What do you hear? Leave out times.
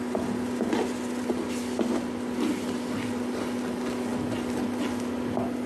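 A spatula stirring tomato into an onion and spice masala in a pan: soft squelching with scattered scrapes and light knocks against the pan, over a steady hum.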